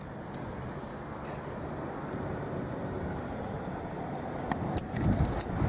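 Road traffic noise from a vehicle on the street, growing steadily louder as it comes nearer, with a few sharp handling clicks near the end.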